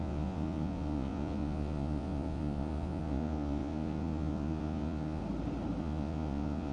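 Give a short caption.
JCB 3DX backhoe loader's diesel engine running steadily under load while its backhoe arm hydraulics lift a concrete culvert pipe.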